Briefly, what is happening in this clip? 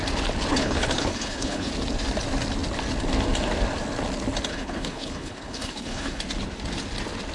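Mountain bike rolling over a forest trail: steady tyre and wind rumble with the bike rattling over bumps in many small irregular clicks.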